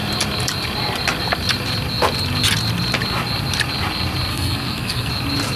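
Eating sounds: scattered sharp clicks and small crackles as people chew and fold leaf wraps of fish salad. A steady, high, pulsing insect trill runs behind them.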